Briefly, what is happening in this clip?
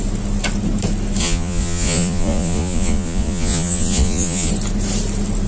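Metal knife stirring and pressing soaked gray clay and multani mitti into a paste in a plastic tub.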